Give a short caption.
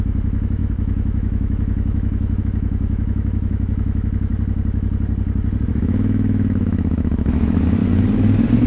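Yamaha Ténéré 700 parallel-twin engine through a Mivv Dakar stainless aftermarket exhaust, running loud and steady.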